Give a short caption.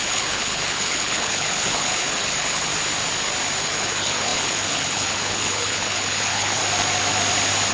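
Steady hiss of an old videotape recording.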